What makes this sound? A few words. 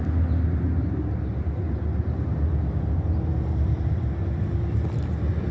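crossing bell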